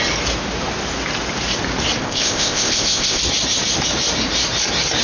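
Foam brush dabbing and wiping wet glue over paper letters on a wooden board, with fingertips pressing the letters down: faint, quick, repeated soft scratchy strokes that get busier about two seconds in.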